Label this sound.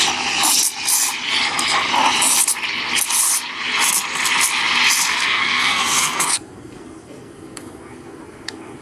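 espresso machine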